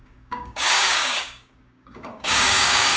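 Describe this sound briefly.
Pneumatic drills drilling holes through aluminium aircraft sheet and brackets: a right-angle air drill and a pistol-grip air drill. A couple of short bursts come first.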